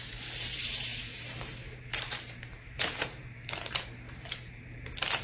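Round diamond-painting drills poured from a small plastic bag into a little plastic storage container, a soft hissing trickle for about two seconds, then a string of sharp plastic clicks and taps as the containers and their snap lids are handled and set down.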